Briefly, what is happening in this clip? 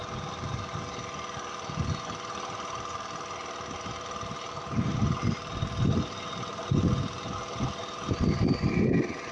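An engine running steadily with an even hum.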